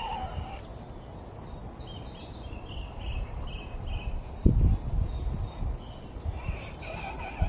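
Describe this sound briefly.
Wild birds singing, many short chirps and trills, over a steady low rumble.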